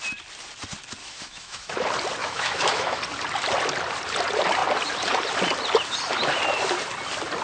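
Running water, like a stream babbling, that comes in suddenly about one and a half seconds in and holds steady, with a few short high chirps over it.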